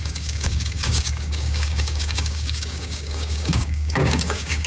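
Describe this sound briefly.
Harmonic balancer puller being turned by hand in repeated strokes, drawing the stock balancer off the LS engine's crankshaft.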